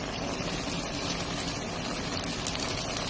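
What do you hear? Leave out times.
A pan of macaroni cooking in its sauce on a lit gas burner, giving a steady hiss of simmering and burner noise.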